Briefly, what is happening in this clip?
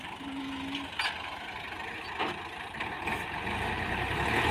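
Tractor diesel engines running.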